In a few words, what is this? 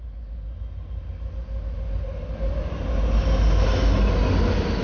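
train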